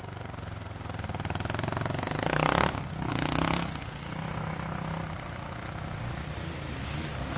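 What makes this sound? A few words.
dirt bike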